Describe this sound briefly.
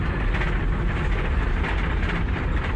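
Steady low rumble of engine and road noise heard inside the cabin of a moving road vehicle.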